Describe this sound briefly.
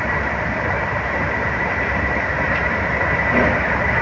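English Electric Class 37 diesel locomotive approaching slowly, its V12 diesel engine running as a steady low rumble with a thin high whistle over it. It grows gradually louder as it draws near.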